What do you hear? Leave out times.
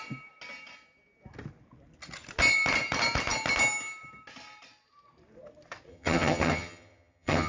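Gunshots from two shooters firing on steel targets, each hit ringing with a metallic clang.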